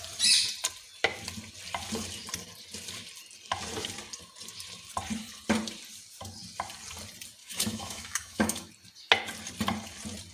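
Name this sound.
stirring pot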